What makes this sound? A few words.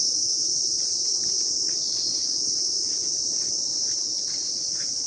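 insects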